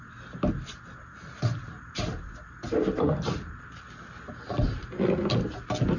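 Scattered light knocks and clatter of dishes and things being handled on a wooden table, a few sharper knocks about two and a half and four and a half seconds in, over a steady high-pitched background drone.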